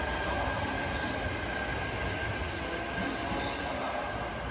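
Train at a station platform, running with a steady low rumble and a constant high whine.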